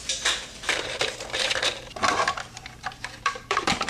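Saltine crackers crackling and breaking as they are crumbled and dropped into a plastic food processor bowl, then sharp plastic clicks near the end as the lid is handled and fitted onto the bowl. The motor is not running.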